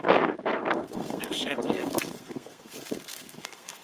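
Rustling and crunching of dry fallen leaves underfoot, with handling noise, loudest over the first two seconds or so and then quieter.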